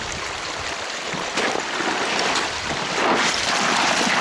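Spring water trickling and splashing into a plastic water canister as it is filled, louder in the last second and a half, with a couple of sharp plastic clicks before that.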